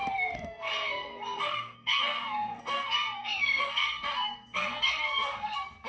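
Dogs howling and yipping together in a run of short calls that rise and fall in pitch, a few every second. A long drawn-out falling note dies away about one and a half seconds in.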